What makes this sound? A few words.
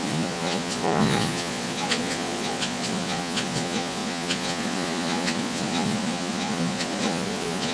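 phone keypad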